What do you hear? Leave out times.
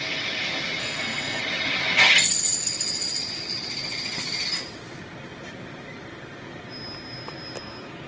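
CNC plasma cutting and drilling machine at work.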